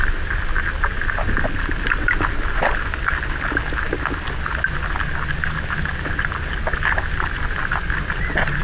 Kuldīga, river Venta underwater
Hydrophone in river Venta